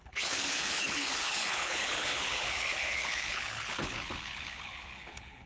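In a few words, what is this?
angle grinder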